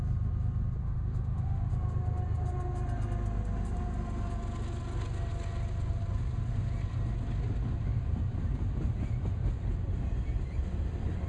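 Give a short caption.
BNSF double-stack intermodal train passing close by.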